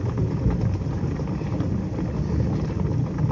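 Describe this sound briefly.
Heavy rain falling steadily in a thunderstorm, an even rushing sound with no breaks.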